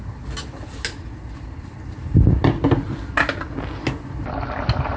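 A few scattered clinks and knocks from a covered cooking pot with a glass lid, with one dull thump about two seconds in. Near the end a steady hiss of the fish curry simmering under the lid comes up.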